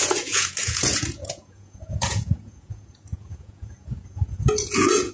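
Spice containers and packets being handled: a few short rustling, clicking bursts, a cluster at the start, one brief one in the middle and another shortly before the end, with quiet stretches between.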